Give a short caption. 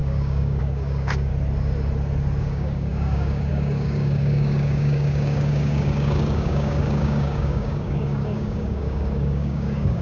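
A motor vehicle engine idling close by, a steady low hum.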